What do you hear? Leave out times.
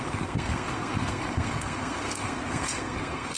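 Handling sounds of hand-sewing a fabric lining into a crocheted bag: small scattered clicks and rustles as the needle and thread are worked through the cloth, over a steady background hiss.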